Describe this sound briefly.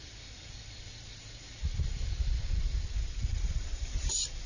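Outdoor ambience: a faint steady high insect hum.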